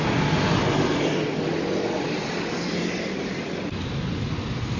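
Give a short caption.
Road traffic.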